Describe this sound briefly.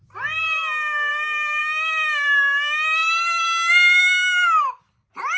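A ginger cat yowling at another cat in a standoff: a short cry.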